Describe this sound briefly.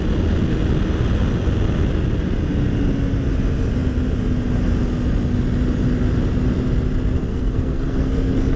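Honda CBR250R's single-cylinder engine running at a steady cruise on the road, under loud, steady wind rush on the microphone.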